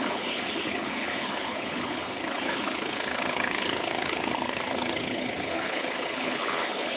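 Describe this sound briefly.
Light turbine helicopter running on the ground with its rotors turning: a steady engine and rotor noise.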